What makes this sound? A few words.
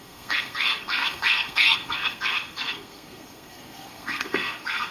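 squeaky toy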